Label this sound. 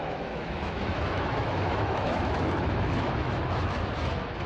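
jet engine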